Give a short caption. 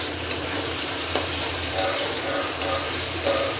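Tomato-onion masala sizzling in oil in a metal kadhai while a metal spatula stirs and scrapes through it, with a few sharp clicks of the spatula against the pan.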